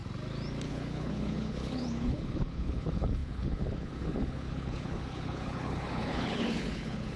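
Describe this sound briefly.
Motor vehicle engine running steadily with road rumble while driving.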